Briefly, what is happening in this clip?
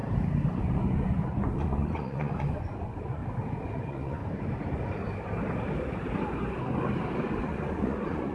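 Street traffic: vehicle engines running as cars and a bus pass below, a steady low rumble.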